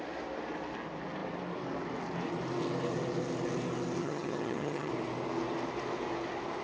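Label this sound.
race car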